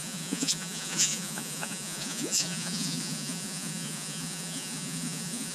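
Handling noise of a spinning rod and reel: a few sharp clicks and ticks in the first few seconds, the loudest about two and a half seconds in, over a steady low rustle.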